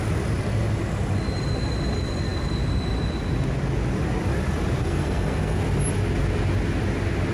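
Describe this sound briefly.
Steady city street traffic noise.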